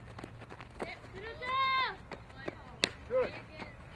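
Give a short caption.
Softball ground-ball fielding drill: a few sharp knocks of the ball off the bat and into the glove.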